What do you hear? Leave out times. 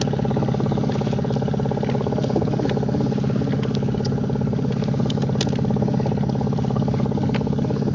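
Small boat engine running steadily at a constant speed, with scattered light clicks and knocks.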